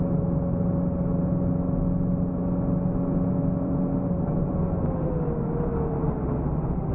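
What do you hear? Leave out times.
Engine and road noise inside a moving vehicle's cabin, heard through a dashcam.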